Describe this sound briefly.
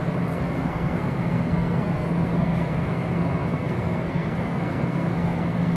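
A steady low mechanical hum with a droning tone.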